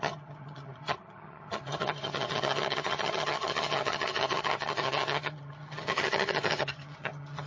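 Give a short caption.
A portable sawmill's engine runs while oak is being milled, with scattered knocks and clatter.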